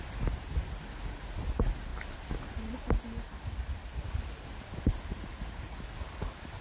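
Forest ambience: a faint, evenly pulsing insect chirr throughout, with a few sharp separate cracks or crackles, the loudest about two and a half and four and a half seconds in, over a low rumble of wind or handling on the microphone.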